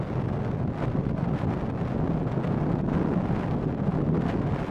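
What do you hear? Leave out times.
Car driving at road speed, heard from inside the cabin: a steady engine hum under a constant rush of road and wind noise.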